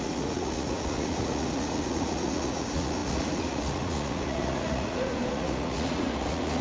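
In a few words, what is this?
electric train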